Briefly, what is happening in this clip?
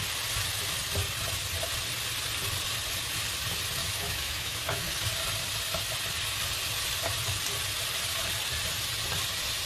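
Vegetables and seafood sizzling steadily in hot oil and spice paste in a non-stick pot as they are stir-fried, with a few sharp clicks of the stirring utensil against the pot.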